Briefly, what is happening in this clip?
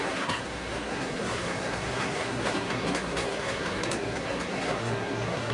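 Freight train cars rolling past: a steady rumble of steel wheels on rail.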